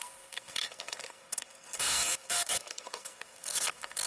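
Tool and handling noise as a storm door's metal hinge-side jamb is worked into place: a string of sharp clicks and knocks with a few short hissing bursts, the loudest about two seconds in.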